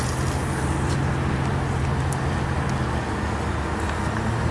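A spinning rod being cast, the line hissing briefly off the reel at the start, over a steady low mechanical hum.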